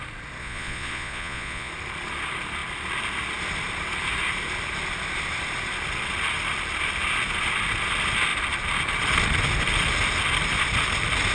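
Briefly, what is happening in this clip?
Motorcycle riding through city traffic: a steady rush of wind and road noise with the bike's engine underneath.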